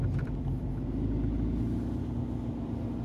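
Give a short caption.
Volkswagen Golf GTI Edition 35's turbocharged four-cylinder engine running at low revs, heard from inside the cabin as the car rolls slowly: a steady low rumble that swells slightly late on.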